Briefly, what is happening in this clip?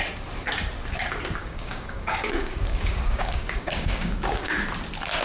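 Doberman chewing raw, partly frozen chicken feet and legs.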